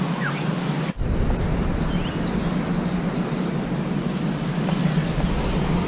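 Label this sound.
insects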